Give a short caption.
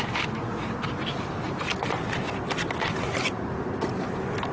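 Handling noise from the parts of a small solar panel kit being set out by hand on grass: irregular scraping, rustling and clicks.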